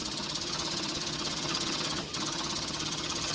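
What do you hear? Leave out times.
Computer line printer printing at about a thousand lines a minute, a rapid, continuous mechanical chatter broken by a few short pauses.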